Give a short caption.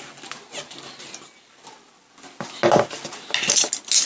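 Handling noise on a tabletop: sharp knocks and clacks of small hard objects.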